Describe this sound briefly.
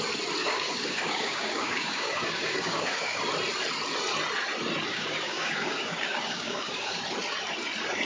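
Small garden fountain jets splashing into a pool, a steady rush of falling water.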